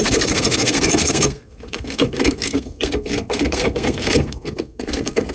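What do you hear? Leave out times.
Thick steel exhaust pipe being cut.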